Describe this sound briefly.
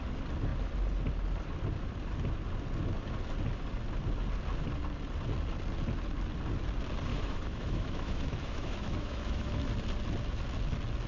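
Heavy rain pelting a car's roof and windshield, heard from inside the moving car, over a steady low rumble of the car on the wet road.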